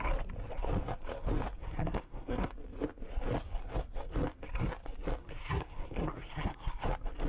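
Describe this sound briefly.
Close-miked crunching and biting of frozen foam ice, many brittle crunches in quick succession as pieces are bitten and chewed.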